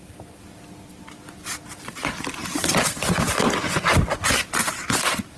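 Stiff collaged card pages of a ring-binder junk journal being turned by hand. After a near-silent start, a run of crackles and rustles begins about one and a half seconds in and ends shortly before the finish.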